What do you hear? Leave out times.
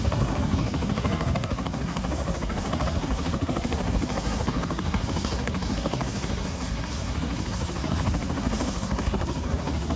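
Bell 206-type turbine helicopter running at flight speed on the ground: a steady whine and the chop of its two-bladed rotor.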